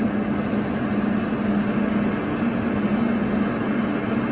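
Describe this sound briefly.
KAESER SK27T rotary screw air compressor running steadily.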